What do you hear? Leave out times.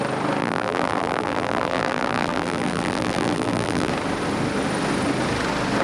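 Disaster-prevention helicopter hovering low overhead: a loud, steady rotor and engine noise with a faint high whine, as a rescuer is winched up on the hoist.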